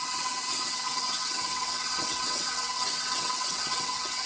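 Stand mixer running steadily while it creams the butter, a continuous whir with a faint steady whine, over the soft scratching of a wire whisk stirring through dry flour in a mixing bowl.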